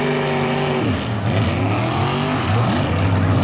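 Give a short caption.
Mud truck engine running at high revs as the truck ploughs through a mud hole, with a steady hiss of spinning tyres throwing mud and water.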